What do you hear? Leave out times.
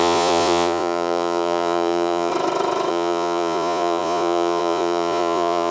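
Motor and pump of a powered hydraulic workshop press running steadily, a continuous hum with a whine, while the press is set up to push a cylinder liner into an engine block.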